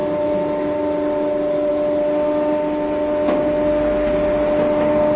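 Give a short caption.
Electric soap plodder running steadily as it extrudes soap into fine noodles, a constant machine hum with several fixed tones.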